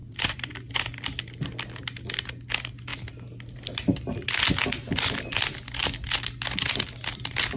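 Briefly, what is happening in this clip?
Plastic layers of a 3x3 Rubik's cube clicking and clacking as it is turned rapidly by hand during a solve, in quick flurries of clicks broken by short pauses. A steady low hum runs underneath.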